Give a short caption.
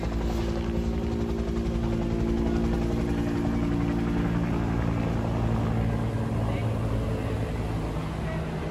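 Helicopter flying overhead, its rotor chop pulsing steadily.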